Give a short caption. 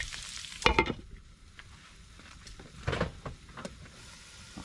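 Food frying in a pan.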